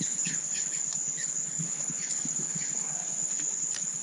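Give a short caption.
Insects trilling steadily at a high pitch, with scattered clicks and low knocks from the kayak, paddle and fishing gear being handled.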